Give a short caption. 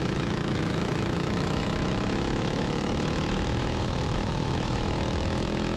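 Single-cylinder Predator 212 four-stroke kart engine running hard and steady under racing load, heard onboard with a haze of wind and track noise; its pitch wavers slightly as the throttle is worked.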